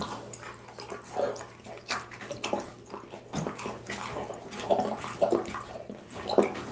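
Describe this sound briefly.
A pit bull eating raw food close to the microphone: a dense run of wet chewing, smacking and licking sounds.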